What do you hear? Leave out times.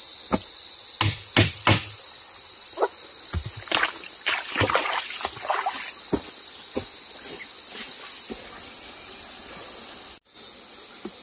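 Steady chorus of insects in several high, level bands.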